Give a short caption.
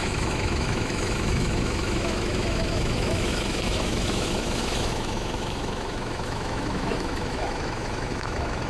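Truck engine running.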